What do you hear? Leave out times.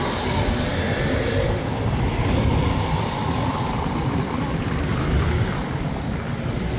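Road traffic: cars running by on a nearby street.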